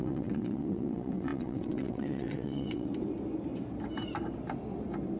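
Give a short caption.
Pliers and a screwdriver prying press-fit gold-plated pins out of a circuit board: a string of sharp metallic clicks and snaps at irregular intervals.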